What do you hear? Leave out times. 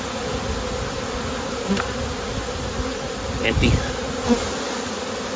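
Honeybees buzzing steadily around an open hive, with a few short knocks and scrapes from the hive tool and wooden frames.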